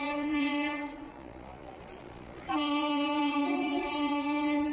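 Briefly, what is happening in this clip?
An Indian Railways electric locomotive hauling a goods train sounds its horn in a series of blasts.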